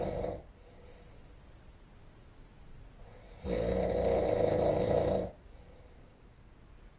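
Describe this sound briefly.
A person snoring in sleep.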